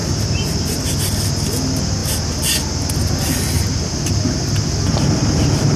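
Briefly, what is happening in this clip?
Knife slicing through a thick aloe vera leaf, with soft scattered clicks and scrapes as the spiny edges are trimmed and the gel is cut free. A steady high-pitched insect chirring carries on behind it, with a low hum.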